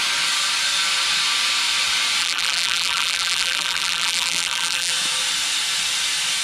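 Compressed air hissing steadily from an air hose fed into a dump truck's hydraulic oil tank at a rag-wrapped fitting, pressurizing the empty tank to find a leak in a hydraulic line.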